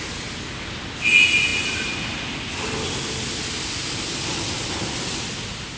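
Steady factory-workshop background noise, with one brief high-pitched metallic squeal about a second in.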